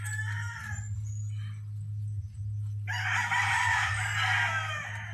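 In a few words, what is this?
rooster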